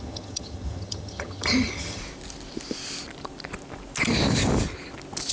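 Mouth noises of a person sucking on hard cinnamon Atomic Fireball candies held in the cheeks: a few breathy, wet bursts with small clicks, the loudest about four seconds in.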